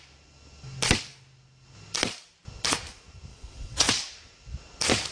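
Gamo Swarm Maxxim break-barrel air rifle shooting: five sharp cracks about a second apart.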